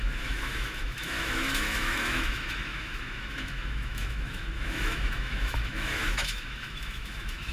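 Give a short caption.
Inside the cabin of a stripped-out BMW rally car driven hard: the engine revs up in repeated short climbs and drops back at each gear change, over steady road noise.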